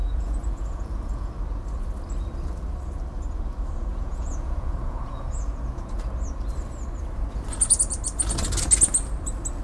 all the mornings of the ... - jan 26 2013 sat